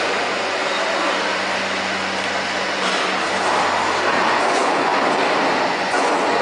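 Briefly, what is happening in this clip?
Steady machinery hum and rumble, with a low electric hum under it and scattered metallic clicks and knocks.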